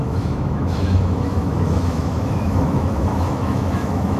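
Nippon Sharyo C751B metro train running, heard from inside the passenger car: a steady low running noise of wheels and motors on the track.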